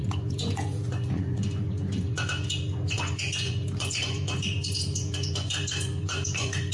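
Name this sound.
food splashing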